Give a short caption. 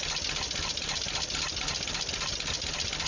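A 1937 John Deere B's two-cylinder engine idling steadily, with an even beat of separate firing strokes.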